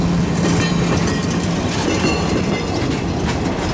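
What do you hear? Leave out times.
Streamlined stainless-steel passenger cars of a passing train rolling by close up, their wheels clicking over the rail joints over a steady rumble. Thin high ringing tones from the wheels come and go.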